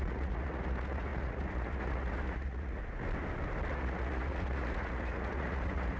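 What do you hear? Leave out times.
Strong wind buffeting an outdoor microphone: a loud, continuous low rumble with a few brief lulls.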